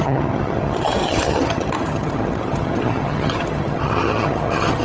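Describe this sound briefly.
Crunching and chewing of crispy deep-fried pork belly, close to the mic, in several crackly bites.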